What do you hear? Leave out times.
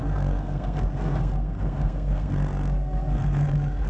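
Diesel engine of Caterpillar compaction equipment running steadily at work, with a strong low rumble; its pitch shifts a little now and then.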